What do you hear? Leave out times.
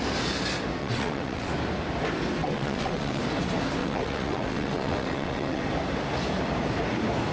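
Loaded freight wagons rolling past at close range, their wheels clattering steadily over the rail joints.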